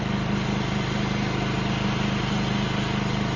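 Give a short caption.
Woodland Mills HM126 portable bandsaw mill's gas engine running.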